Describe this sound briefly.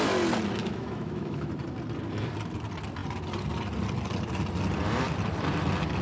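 V8 Ford Capri drag car doing a burnout: the engine held at high revs.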